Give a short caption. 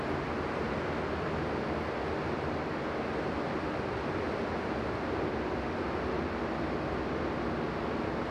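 Paint spray booth's ventilation fans running: a steady rush of moving air with a faint hum.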